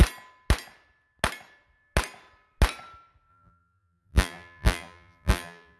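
Nine pistol shots from a semi-automatic handgun: five fired in quick succession, a pause of about a second and a half, then four more. After most shots a steel plate target rings with a short metallic tone, marking a hit.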